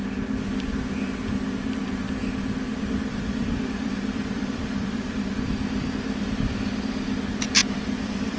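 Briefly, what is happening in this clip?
VL11M electric freight locomotive approaching with a container train: a steady electrical hum that grows louder as it nears.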